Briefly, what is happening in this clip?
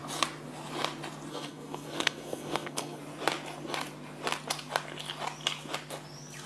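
Close-miked crunching and chewing of black sesame seeds.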